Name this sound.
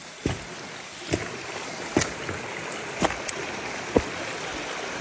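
stream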